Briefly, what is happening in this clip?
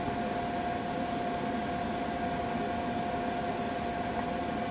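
Steady machine hum with one constant tone, broken by a few faint clicks.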